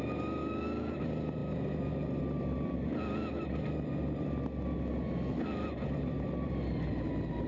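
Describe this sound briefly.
Modified race car's engine heard from inside the cockpit, loud, revving up and down with the throttle while racing.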